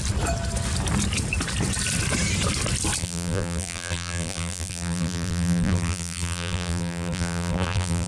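Water splashing in irregular spurts onto muddy ground and a ceramic plate, with scattered drips and small clicks between the spurts.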